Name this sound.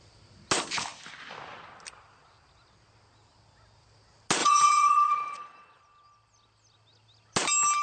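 gunshot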